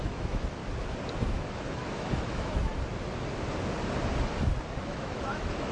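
Steady rush of a fast, flooded whitewater river, with wind buffeting the microphone in uneven low bumps.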